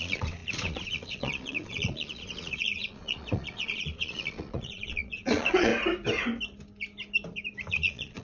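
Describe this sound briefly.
A brood of young chicks peeping steadily, many short high cheeps overlapping one another, over a steady low hum. One louder, lower call stands out late on.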